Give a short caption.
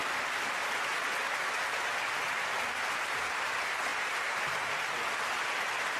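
Concert-hall audience applauding.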